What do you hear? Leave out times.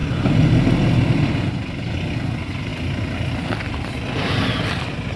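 Toyota Hilux 4x4 engine running low as the truck crawls slowly over rutted ground.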